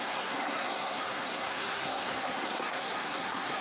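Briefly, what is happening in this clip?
Small woodland waterfall trickling and splashing down a rock ledge into a pool: a steady rush of falling water.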